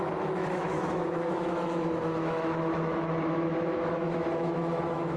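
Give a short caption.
Race cars' engines running hard on track, several overlapping at once, their pitch rising and falling through gear changes.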